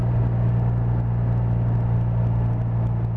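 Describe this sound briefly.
BMW airhead motorcycle's R80 air-cooled flat-twin engine running under way at steady revs.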